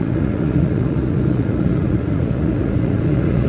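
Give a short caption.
Steady cabin noise inside a Boeing 777 on its landing approach: a low rumble of engines and airflow.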